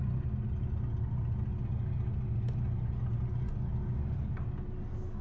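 Electric go-kart running along the track: a steady low rumble with a constant hum over it and a few faint clicks.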